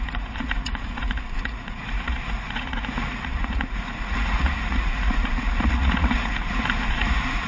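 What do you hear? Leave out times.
Wind buffeting the microphone of a camera on a mountain bike riding fast over rough, tussocky moorland grass, with a low rumble from the tyres and frame over the bumps.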